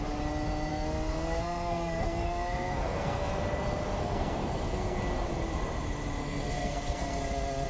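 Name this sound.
kart engine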